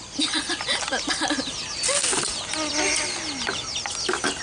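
Chickens clucking, with short high chirps repeating throughout and scattered light clicks.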